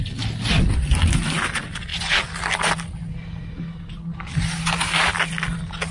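Footsteps crunching through snow in a run of steps, a pause of about a second midway, then more steps, over a faint steady low hum.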